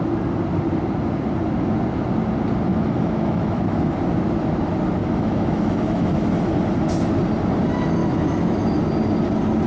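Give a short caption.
Diesel locomotive running.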